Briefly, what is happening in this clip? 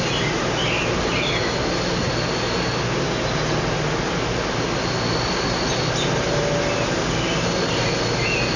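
Steady background hiss with a low hum: room tone.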